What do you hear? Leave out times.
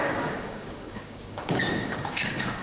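Table tennis rally.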